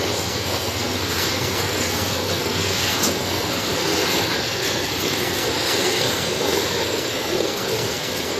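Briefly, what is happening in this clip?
Empty ore train of steel gondola wagons rolling past at speed: a steady rumble of wheels on the rails, with scattered clicks and clanks.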